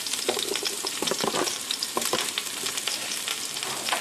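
Red onion rings sizzling in hot olive oil in the pot of an electric multi-cooker: a steady hiss with many crackling pops.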